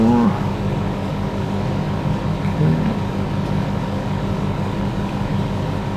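Steady background hum, like a fan or air conditioner, with a constant high tone, and a brief murmur from a voice at the very start.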